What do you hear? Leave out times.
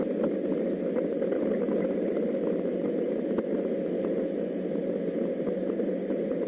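A 125 cc single-cylinder motorcycle running steadily while being ridden, heard from on board.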